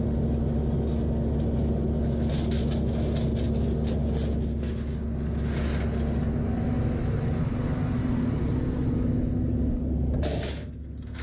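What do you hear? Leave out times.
Tow truck's engine running with a steady drone, overlaid by frequent metallic clicks and rattles.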